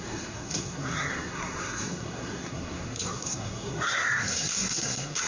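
A crow cawing twice, the second call louder, with a few light clicks and rustles as a plastic bottle cap cuts rolled dough on butter paper.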